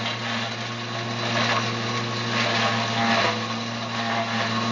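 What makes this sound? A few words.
forage chopper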